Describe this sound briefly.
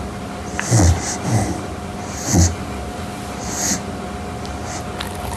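Chow Chow puppy making short grumbling sounds as it lies half-awake, fussing at being woken.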